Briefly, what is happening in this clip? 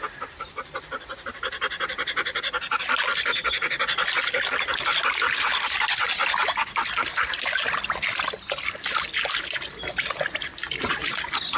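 Dog panting rapidly and rhythmically while standing in a shallow stream.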